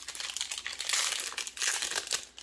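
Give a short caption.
A Magic.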